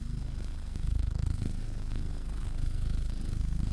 vibrations plastic
Running a muscle massage gun over a plastic bag on a carpet. I don't know who would use this, but I find the sound quite pleasing.
plastic, buzz, vibrations, mechanical, massage, machine, stereo, vibrator